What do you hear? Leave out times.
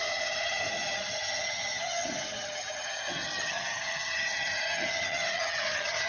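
TC-3 toy quadcopter drone in flight, its small motors and propellers whining steadily.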